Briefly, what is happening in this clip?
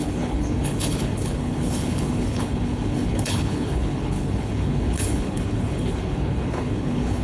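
Steamed mud crab being eaten by hand: irregular sharp clicks and crackles of crab shell being cracked and picked apart, with utensils clicking against shell and plates, over a steady low hum.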